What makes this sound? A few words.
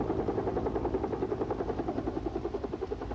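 helicopter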